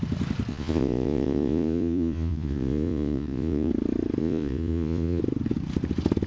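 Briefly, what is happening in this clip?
Trail bike engine fitted with a racing CDI and racing ignition coil, running and revving up and down as it climbs a rocky trail, with clatter from the bike jolting over rocks.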